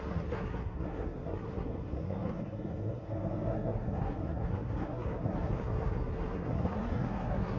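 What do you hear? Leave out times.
Caterham Seven Supersport's Ford Sigma four-cylinder engine at racing speed, heard onboard with wind noise over the open cockpit.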